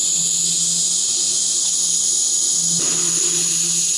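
TIG welding arc running steadily at 180 amps on a pipe hot pass: a constant high hiss with a faint low hum underneath.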